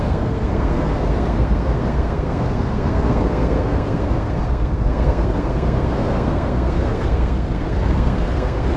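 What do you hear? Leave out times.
Passenger ferry under way: a steady rush of wind on the microphone and water along the hull, over a low, even engine hum.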